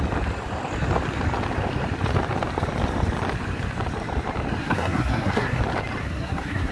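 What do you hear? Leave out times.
Motorcycle engine running on the move, mixed with wind buffeting the microphone.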